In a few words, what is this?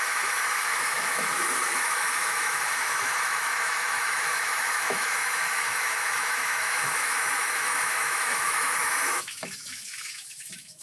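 running water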